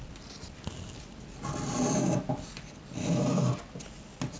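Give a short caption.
Pencil scratching faintly on paper as it traces lines, in a few short strokes with pauses between.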